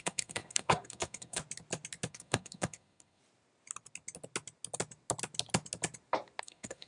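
Typing on a computer keyboard: a quick run of keystrokes for about three seconds, a pause of about a second, then a second run of keystrokes.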